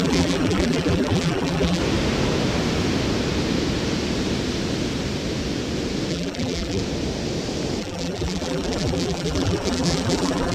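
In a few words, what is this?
ocean waves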